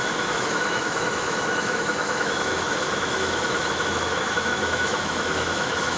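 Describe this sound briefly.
Large Weipert heavy lathe running, a steady mechanical hum from its drive with a constant high whine on top.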